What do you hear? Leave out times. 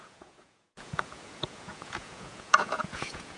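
Irregular small clicks and taps from fishing tackle being handled on a small boat.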